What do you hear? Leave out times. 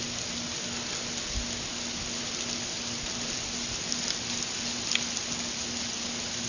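Icy winter precipitation, sleet mixed with snow, falling steadily and pattering on surfaces as an even hiss.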